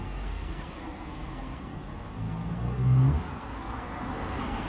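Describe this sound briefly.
Road traffic: cars passing one after another, their tyre noise swelling and fading.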